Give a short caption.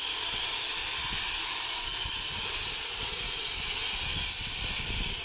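Steam locomotive blowing steam from its open cylinder drain cocks.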